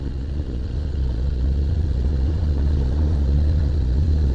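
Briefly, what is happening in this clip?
BMW R1200RT's flat-twin boxer engine running at a steady cruise, heard from a camera on the bike as a steady low rumble.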